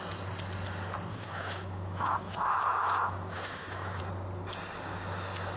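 Aerosol cleaner spraying onto an outboard's fuel filter element and water-separator bowl to flush out water: a steady hiss with several short breaks between bursts.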